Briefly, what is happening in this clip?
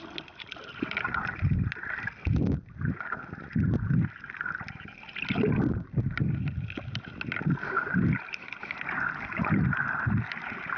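Water sloshing and gurgling around an underwater camera held by a snorkeller, heard muffled, with irregular thumps and swells.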